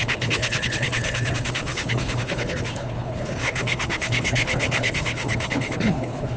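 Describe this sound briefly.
Vintaj reliefing block, coarse grit side, scrubbed quickly back and forth on a patina-coated brass pendant blank: a fast, even rasping in several runs with brief pauses. It is sanding the tacky patina off the raised embossing so the pattern shows through.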